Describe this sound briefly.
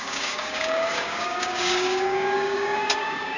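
Aérospatiale Lama helicopter's Turbomeca Artouste turbine spooling up at start-up: a whine of several tones rising slowly in pitch and growing louder.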